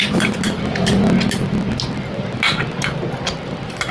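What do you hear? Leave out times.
Metal chopsticks and tableware clinking and tapping against ceramic bowls while eating.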